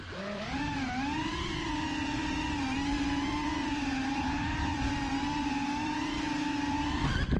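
Brushless motors and propellers of a Cinelog35 ducted cinewhoop drone whining in flight, the pitch wavering up and down as the throttle changes. The whine cuts off suddenly near the end as the drone crashes.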